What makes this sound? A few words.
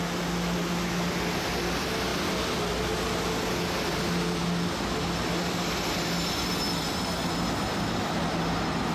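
train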